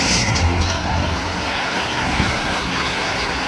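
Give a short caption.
Freeway traffic on wet pavement: a steady wash of tyre hiss and engine rumble from many passing cars.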